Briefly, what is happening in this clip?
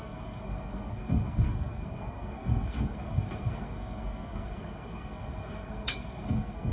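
Steady low rumble of a moving vehicle, with irregular low thumps and a few faint clicks.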